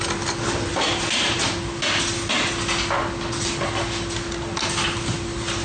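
Small parts knocking and clattering as they are picked from plastic bins and set on an assembly fixture: a handful of short, sharp knocks in the first half and one more near the end. A steady hum runs underneath.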